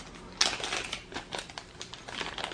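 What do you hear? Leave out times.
Small clear plastic bag crinkling and rustling in the hands as it is opened to take out a metal token. The crackling is irregular.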